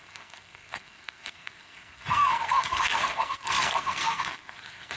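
A bird calling in a quick run of short, repeated notes for about two seconds, starting about two seconds in, over a faint hiss. Two small clicks come before it.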